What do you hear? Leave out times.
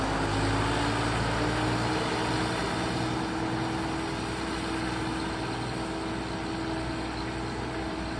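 International 955 tractor's diesel engine running steadily.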